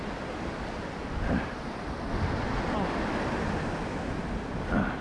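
Ocean surf washing and breaking over rocks in a steady rush, with wind buffeting the microphone.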